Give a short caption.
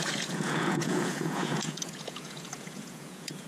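Water trickling and splashing at a kayak, with a few sharp clicks and knocks spread through it.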